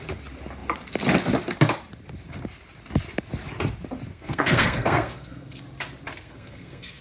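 Handling noises: rustling and scraping with scattered knocks and clicks, loudest about one and a half seconds in and again about four and a half seconds in.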